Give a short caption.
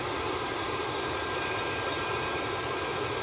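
8 kW diesel air heater running steadily, lit and burning: a constant rushing noise from its combustion and air blower fans with a faint steady whine.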